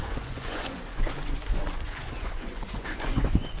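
Shetland pony's hooves and people's footsteps walking on arena sand: soft, irregular steps over a low rumble.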